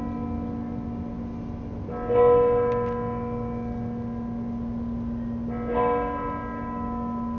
On the center of Copenhagen, distant sound of the bells, ringing 9AM. The courthouse walls make a curious reverberation.
18 April, 09:00